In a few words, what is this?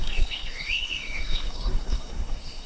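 birds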